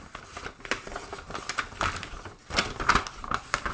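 A folded paper zine being unfolded by hand: soft, irregular paper rustling and crinkling with small crackles as the folds open out.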